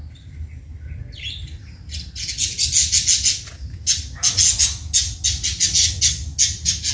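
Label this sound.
birds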